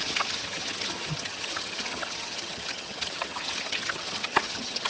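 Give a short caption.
Kharcho stew of vegetables and tomatoes sizzling and simmering in a cast-iron pot over a campfire: a steady hiss with small crackles.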